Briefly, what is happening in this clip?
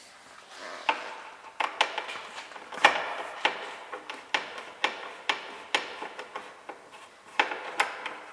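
A hand screwdriver backing out the cross-head screws that hold a car tail light.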